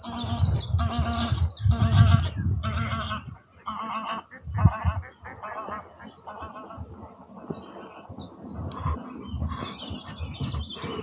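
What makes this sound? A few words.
goose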